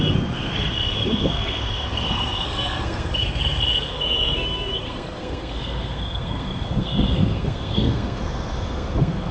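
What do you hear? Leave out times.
Street traffic and road noise from a car driving slowly in city traffic: a steady low rumble of engines and tyres.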